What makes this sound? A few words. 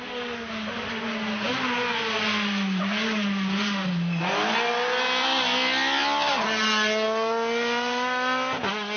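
rally car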